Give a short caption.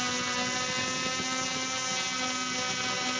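Hovering multicopter: several brushless motors and propellers whining together as a steady cluster of slightly wavering tones.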